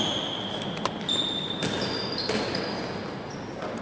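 Handballs bouncing on a wooden sports-hall floor, a few separate thuds, with sneakers squeaking in short high squeals as players run and cut, echoing in the large hall.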